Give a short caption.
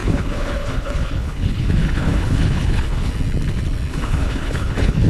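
Wind buffeting the microphone of a camera on a mountain biker's helmet, over the rumble of tyres rolling fast on dry dirt and loose stones, with steady small rattles and clatter from the bike.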